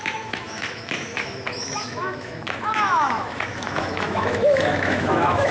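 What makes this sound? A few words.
footsteps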